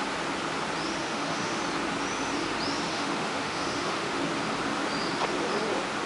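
Steady background hiss with faint, short, high chirps coming irregularly about once a second, like small birds calling.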